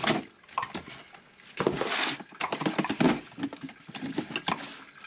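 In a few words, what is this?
water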